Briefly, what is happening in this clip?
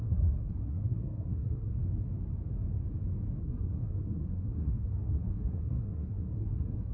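Steady low road rumble of a car cruising on a freeway, heard from inside the cabin.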